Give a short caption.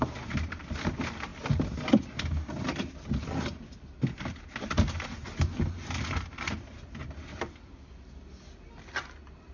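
Newspaper rustling and crinkling as it is spread and pressed flat in a refrigerator drawer, with light knocks from handling.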